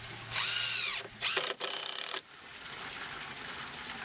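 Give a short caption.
DeWalt cordless driver running in short bursts, driving screws into the wooden grow-bed frame, its motor speeding up and slowing.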